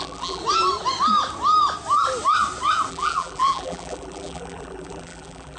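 An animal gives a quick run of about a dozen short, high, rising-and-falling calls, about three a second, that stop about three and a half seconds in.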